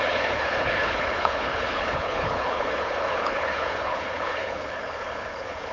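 VIA Rail passenger train rolling away down the track, a steady wheel-on-rail noise that slowly fades as the train recedes.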